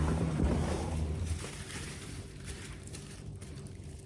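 Handling and rustling of plastic wrapping and a cardboard box as a small action figure is taken out and unwrapped, with one sharp click about half a second in.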